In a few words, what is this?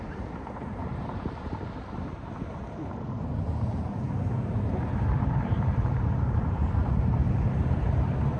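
wind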